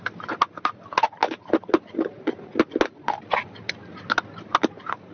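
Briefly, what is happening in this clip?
Close-miked crunching and chewing of hard, dry, brittle pieces: a fast, uneven run of sharp crackles as they are bitten and ground between the teeth.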